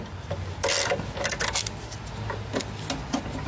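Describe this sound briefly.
Socket ratchet clicking in short bursts, with pauses, as nuts are backed off a bolted bracket.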